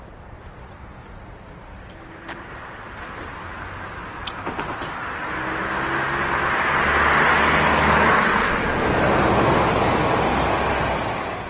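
A car driving past on the street. Its tyre and engine noise swells to a peak about seven and a half seconds in, then fades away.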